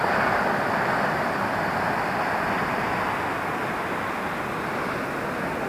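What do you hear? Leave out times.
Sea surf washing against a rocky basalt shore.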